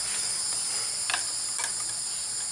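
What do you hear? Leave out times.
Irregular light clicks and taps of wires and a screwdriver being worked into the terminals of a generator outlet receptacle, over a steady high chorus of insects.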